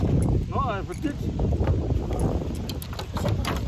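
Wind buffeting the microphone, with scattered sharp clicks and knocks and a brief voice sound about half a second in.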